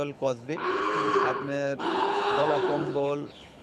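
Cow mooing twice, two long, loud calls of about a second each, the first starting under a second in and the second about two seconds in.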